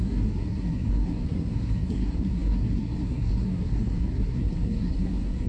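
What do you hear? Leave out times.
Jet airliner cabin noise heard from a window seat: a steady deep rumble of the engines and airflow, with a faint steady whine over it.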